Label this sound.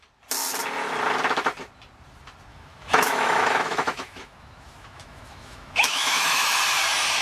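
electric drill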